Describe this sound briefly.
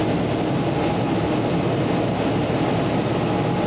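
Steady cabin noise inside a Boeing 777-300ER airliner in flight: the low, even rush of its GE90 turbofan engines and airflow.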